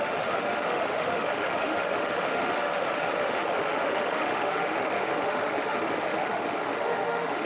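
A vehicle's engine idling steadily.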